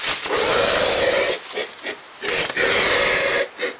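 Black vulture chick giving two long, raspy hissing grunts, each a little over a second, with short huffs after each: the noisy begging sound of a vulture nestling being fed.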